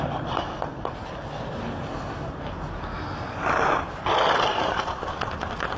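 A horse blowing out hard through its nostrils twice in quick succession, about three and a half seconds in, after a few light knocks near the start. It is a release and relaxation snort after having its head and poll worked on.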